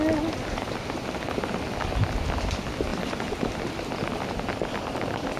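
Rain falling steadily, with many separate drop ticks among the even patter. A held sung note fades out in the first half second.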